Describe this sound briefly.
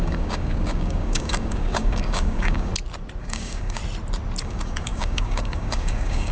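Close-miked eating sounds: a metal spoon scraping and clinking against an enamel bowl, with chewing, over a steady low rumble.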